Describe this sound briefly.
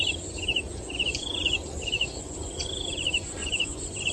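An insect chirping steadily outdoors.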